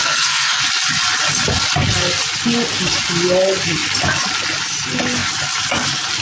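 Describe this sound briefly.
Tomato-based chicken stew sizzling in a large nonstick pan as a spoon stirs it, with steady hissing and scraping.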